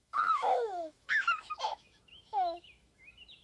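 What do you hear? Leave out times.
Birdsong.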